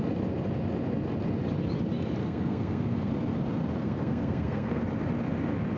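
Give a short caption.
Steady cabin noise of an Airbus A340-300 climbing after takeoff: the drone of its four CFM56 engines and the rush of air past the fuselage, with a faint low hum running through it.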